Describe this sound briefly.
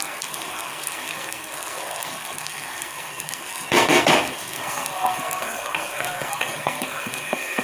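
Broccoli, capsicum and egg omelette batter hitting hot oil in a frying pan.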